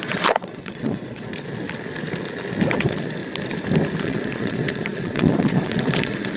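Steady rain hiss on a wet path, with one sharp knock about half a second in.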